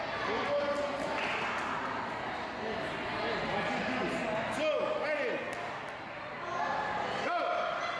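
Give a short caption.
Crowd of children and adults talking and calling out at once, echoing in a large gymnasium, with occasional sharp thuds.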